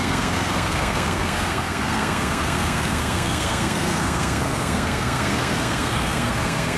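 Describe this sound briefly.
Jet airliner engines running loudly and steadily: a dense, even rushing roar with no break.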